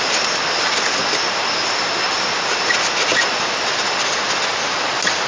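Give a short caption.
Steady high-pitched insect chorus, with a few scattered light knocks and clicks.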